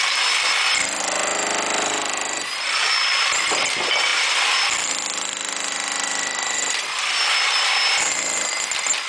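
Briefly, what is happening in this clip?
Bosch GSH 11 VC Professional demolition hammer (23-joule class) with a pointed chisel, hammering horizontally into rendered brick wall.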